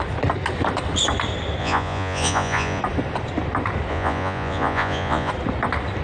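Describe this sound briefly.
Table tennis rally.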